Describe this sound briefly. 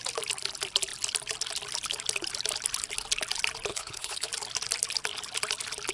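Water pouring and trickling steadily, a dense patter of small splashes.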